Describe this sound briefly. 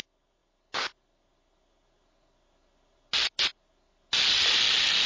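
Bursts of steady hiss on the T-6 trainer's cockpit intercom feed, each switching on and off abruptly.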